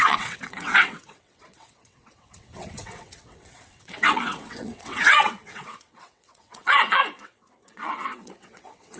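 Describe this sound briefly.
Cane Corso dogs growling and barking in short, irregular outbursts as a mother pins a young puppy to the ground by its head to discipline it.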